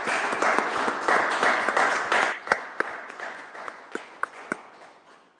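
Audience applauding, dense at first, then thinning to scattered single claps that die away before six seconds.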